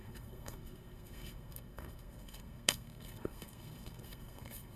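Trading cards being handled and flipped through by hand: a few light clicks and taps of card stock, one sharper click about three seconds in, over a steady low room hum.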